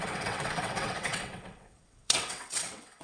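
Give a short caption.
PVC bow with an oak dowel handle bursting under full draw.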